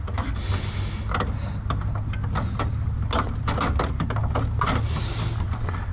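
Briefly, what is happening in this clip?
Scattered clicks and light knocks of a Torx driver and hands working at a tight T10 Torx screw on a 3D printer's X-axis bracket, the screw refusing to turn.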